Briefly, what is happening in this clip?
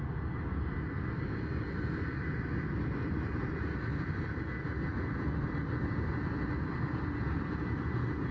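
Boeing 727-200's three Pratt & Whitney JT8D turbofans at taxi power.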